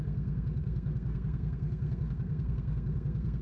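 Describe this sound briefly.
Can-Am Outlander XMR 1000's V-twin engine idling steadily.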